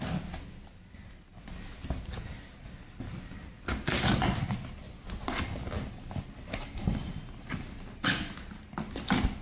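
Knife slitting the packing tape on a cardboard shipping box, with hands scraping and tugging at the cardboard and tape: irregular scratchy rasps and rips, the loudest about halfway through and again near the end.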